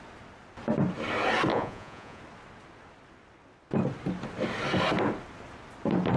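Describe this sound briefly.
Wooden hand plane shaving a board in three push strokes. Each stroke opens with a sharp click as the blade bites.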